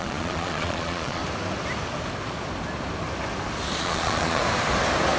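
Ocean surf washing in over rocks and sand, a steady rush of breaking water that swells louder from about three and a half seconds in.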